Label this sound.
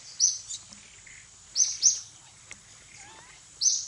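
bird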